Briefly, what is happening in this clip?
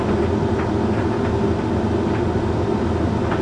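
Hoover Link X Care condenser tumble dryer running mid-cycle: a steady hum of the motor and fan with the drum turning. Scattered light clicks come from the load of shirts tumbling.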